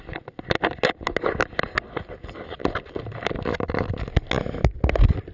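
Handling noise from a GoPro Hero 2 camera being gripped and moved: a rapid, irregular run of knocks, clicks and scrapes of fingers on the camera, with a heavier bump near the end.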